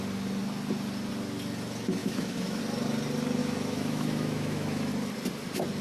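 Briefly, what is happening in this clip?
A steady low hum runs throughout.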